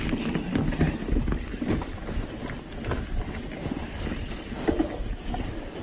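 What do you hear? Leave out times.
Santa Cruz Hightower 29er mountain bike being ridden over rough, muddy off-trail ground.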